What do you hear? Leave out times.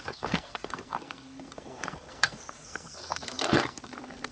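Water splashing and sloshing in irregular bursts as a topwater frog lure is worked over a weedy pond.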